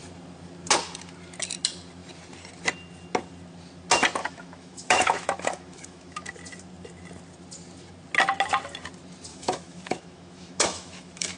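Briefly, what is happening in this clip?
White oak being chopped into kindling.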